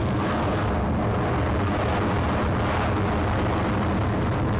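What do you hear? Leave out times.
Jet airliner passing low overhead.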